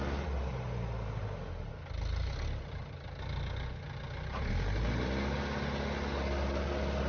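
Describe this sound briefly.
Mahindra Yuvo tractor's diesel engine running under load, hauling a loaded trolley through mud.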